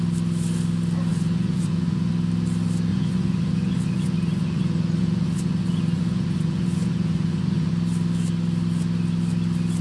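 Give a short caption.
Steady low mechanical hum, unchanging in pitch and level, like a motor running at idle.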